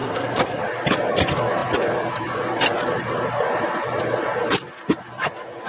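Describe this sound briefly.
A pneumatic air nailer driving nails into pine boards: about a dozen sharp single shots at irregular intervals, some in quick pairs, over a steady hum.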